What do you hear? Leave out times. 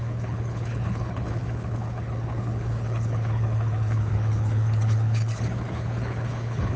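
Komatsu D31P crawler bulldozer's diesel engine running steadily with a constant low hum, along with a continuous mechanical clatter.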